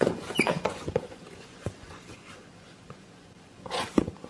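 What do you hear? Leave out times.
Felt-tip markers handled on paper and a tabletop.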